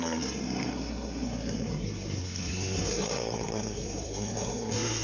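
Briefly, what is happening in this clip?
Car engine revving, its pitch rising and falling several times.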